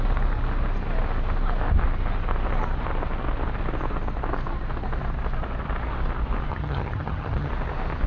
通霄鎮白西里, Miaoli County - Near the fishing port
Near the fishing port, Fireworks and firecrackers, Traffic sound
9 March 2017, 10:36